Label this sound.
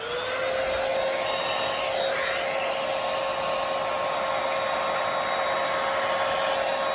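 hair dryer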